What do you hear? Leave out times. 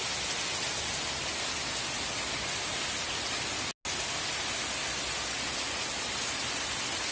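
Heavy rain pouring steadily.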